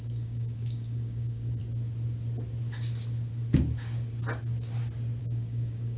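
Steady low hum under faint handling of plastic squeeze bottles of acrylic paint. About three and a half seconds in, a single dull thump as a bottle is set down on the table.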